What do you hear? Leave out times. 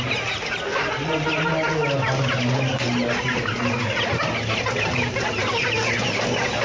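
A flock of Australorp chickens clucking and calling, many short calls from many birds overlapping without a break.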